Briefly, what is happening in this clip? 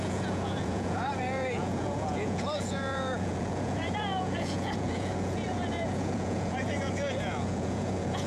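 Steady drone of a small jump plane's engine and propeller in flight, heard from inside the cabin, with people's voices talking indistinctly over it.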